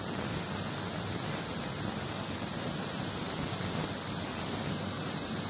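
Ultrasonic dishwasher tank running: a steady high hiss of cavitation in the water.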